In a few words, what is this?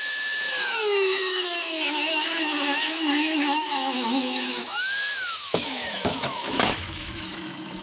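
angle grinder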